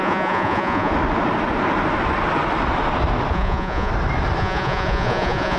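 Scania semi-truck hauling a tanker trailer, driving by with steady diesel engine and tyre noise; the low engine rumble swells a little midway.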